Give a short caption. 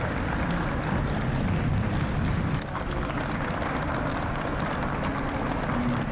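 A large audience applauding, many hands clapping at a steady level.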